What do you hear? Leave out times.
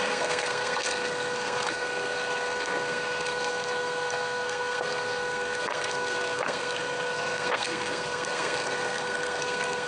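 Light handling and scraping of an unfired clay teapot with small hand tools.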